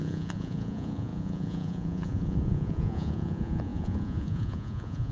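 Motorcycle engine running with a steady low hum. After about two seconds a low rushing noise of wind on the microphone and water under the wheels takes over as it rides through flood water.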